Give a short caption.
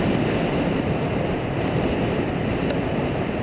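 Steady, loud rush of wind over the microphone of a camera mounted on a hang glider's wing in flight.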